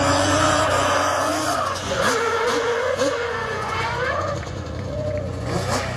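Quad bike engine running at high revs, then revving up and down from about one and a half seconds in, with tyre skid noise as it spins on asphalt; the engine fades near the end.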